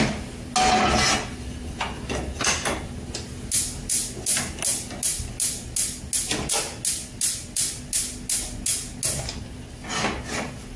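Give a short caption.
Wooden spoon stirring chunky tomato sauce in a cast iron skillet, scraping and knocking against the pan.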